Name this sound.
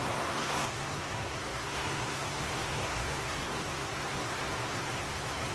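rushing noise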